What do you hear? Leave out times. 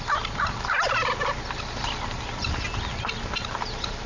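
Helmeted guineafowl calling.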